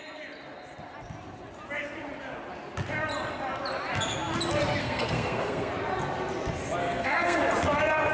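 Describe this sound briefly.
Gym crowd and players talking over one another in a large echoing hall, with a basketball bouncing on the hardwood court.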